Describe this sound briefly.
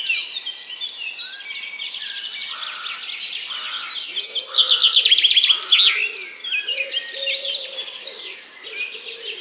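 Several songbirds singing and chirping together.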